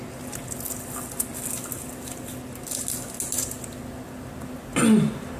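Fingers tearing and picking flesh off a grilled milkfish, heard as faint soft crackles and small clicks over a steady low hum. About five seconds in comes a short voiced sound falling in pitch.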